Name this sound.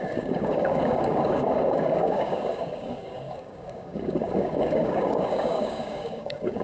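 scuba regulator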